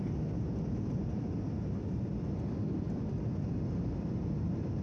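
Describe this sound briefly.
Steady engine and airflow noise inside the cabin of a Boeing 737-800 descending on approach to land, from its CFM56-7B turbofans and the rushing air. It is a constant low rush with a faint steady hum on top.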